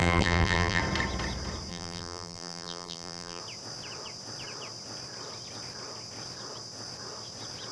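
A loud crash at the start that dies away over about two seconds, then forest ambience: steady cricket and insect chirring with many short bird chirps.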